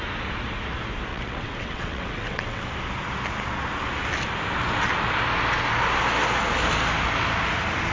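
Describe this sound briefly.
Boeing 767-300ER's twin jet engines at takeoff thrust: a loud, steady rushing jet noise that swells and eases several times as the airliner rolls down the runway, lifts off and climbs away.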